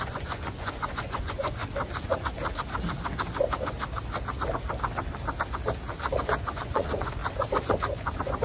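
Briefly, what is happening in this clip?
Several guinea pigs munching fresh grass close to the microphone: rapid, overlapping crunching and tearing of the blades as they chew.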